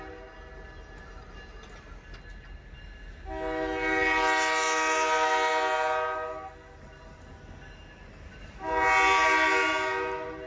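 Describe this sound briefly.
Covered hopper freight cars rolling past on jointed track, wheels clattering and clicking over the rails.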